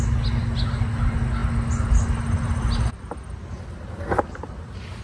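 Outdoor ambience: a low rumble with a steady hum and scattered brief high chirps. About two and a half seconds in, the background drops suddenly to a quieter hush with a few faint ticks.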